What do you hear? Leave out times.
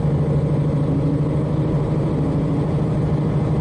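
KiHa 40 diesel railcar under way, heard from on board: its N-DMF13HZI diesel engine runs steadily over the rumble of the wheels on the rails. Fainter tones slowly rise in pitch.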